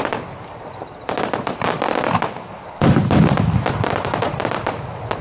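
Aerial fireworks exploding in rapid volleys of sharp crackling pops. There are three dense runs of a second or more each, then a couple of single reports near the end.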